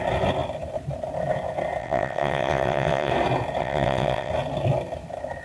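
Brass clock movement's gear train whirring freely as the mainspring unwinds, its escapement anchor removed so the escape wheel spins in fast motion with no tick. The whir rises and falls a little in level.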